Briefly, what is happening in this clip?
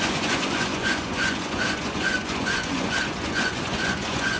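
Kranti multicrop reaper running without crop.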